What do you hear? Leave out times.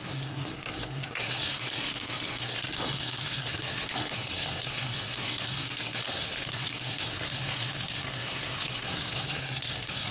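Diced boiled potatoes frying in a pan while being browned.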